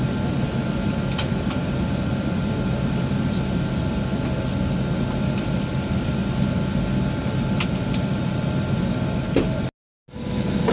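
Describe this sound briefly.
Steady cabin drone of an airliner in flight.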